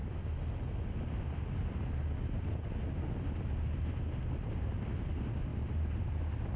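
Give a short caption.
Steady wind and road noise from a moving car, with a heavy low rumble of wind buffeting the microphone.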